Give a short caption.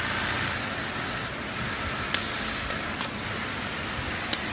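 Robot-mounted tufting gun running on a vertical tufting frame, punching yarn into backing cloth.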